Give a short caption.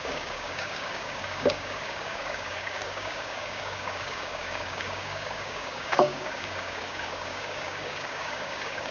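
Hammer striking the wooden deck planks of a footbridge, nailing them down.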